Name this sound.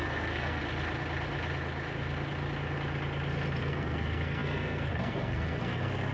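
tractor engine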